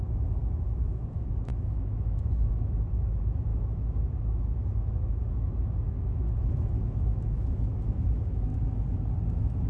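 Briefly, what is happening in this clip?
Steady low rumble of a car driving at highway speed, heard from inside the cabin: road and tyre noise with the engine underneath.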